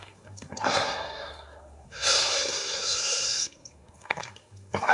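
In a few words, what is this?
breathing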